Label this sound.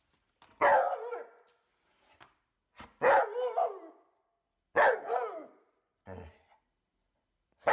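dog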